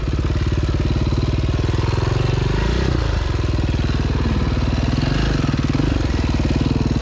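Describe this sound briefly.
Single-cylinder four-stroke engine of a 2009 KTM 530 EXC enduro bike under way on a trail, its revs climbing and dropping again and again.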